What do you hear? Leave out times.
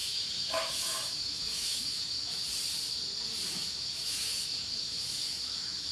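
Insects trilling steadily in a continuous high buzz, with a faint regular pulsing.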